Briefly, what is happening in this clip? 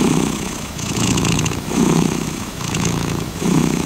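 Long-haired tabby cat purring softly while being stroked on the head.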